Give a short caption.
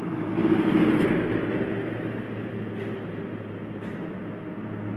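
Diesel truck and buses driving past close by one after another. Each engine rumble swells and fades as the vehicle goes by.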